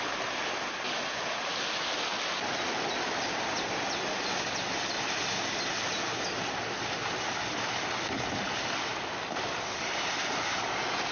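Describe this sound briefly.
Steady hiss of wind and water, with a few sharp knocks.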